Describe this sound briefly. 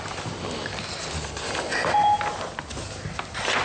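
Paper handling: a Panini sticker and the glossy pages of the sticker album rustling and crinkling quietly in a few short spells.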